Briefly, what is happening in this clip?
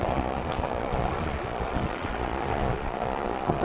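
Wind rushing over the camera microphone together with the mountain bike's tyres and frame rattling over rough concrete as it rolls downhill.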